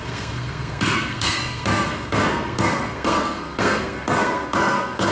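Hammer blows on a concrete hollow block, a steady run of sharp knocks about two a second that starts about half a second in: the block is being broken down to size.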